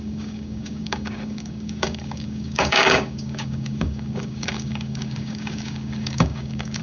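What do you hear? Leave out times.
Plastic shrink wrap being torn and peeled off a cardboard trading-card booster box, in scattered crinkling rustles.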